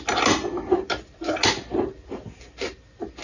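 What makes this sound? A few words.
vise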